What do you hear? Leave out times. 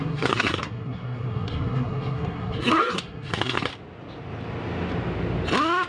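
Pneumatic air ratchet running down crankshaft main bearing cap bolts.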